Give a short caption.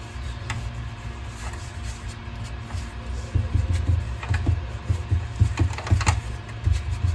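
Dry brush worked over a glued-down paper napkin on a cutting board, making soft, irregular low thumps and rubbing as it presses the napkin flat and pushes out air bubbles.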